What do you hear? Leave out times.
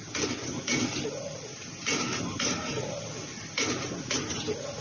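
Mask-making machinery running.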